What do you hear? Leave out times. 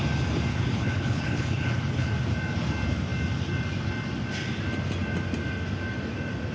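Union Pacific intermodal freight train rolling past: a steady rumble and clatter of steel wheels on rail from the double-stack container cars.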